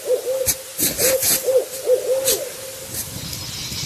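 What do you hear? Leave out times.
An owl hooting.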